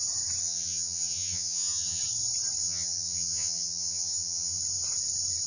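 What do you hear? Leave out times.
Steady, high-pitched buzzing chorus of insects, with a low rumble underneath.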